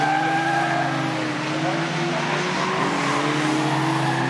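Engines of several BriSCA F2 stock cars running together as the pack races round, loud and steady, their pitches drifting slightly up and down.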